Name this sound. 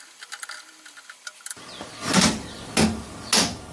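drill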